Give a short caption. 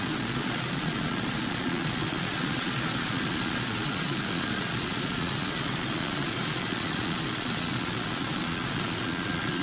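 PNMP-800 PVC pulverizer mill running at full speed, a loud, steady whooshing machine noise with a faint high whine.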